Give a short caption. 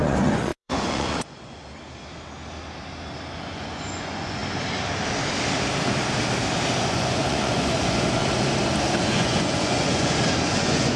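Tatra trams running along a street track among passing cars.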